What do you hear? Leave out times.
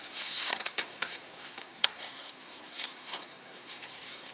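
Sheet of printed copy paper folded and creased by hand: irregular rustling and crinkling.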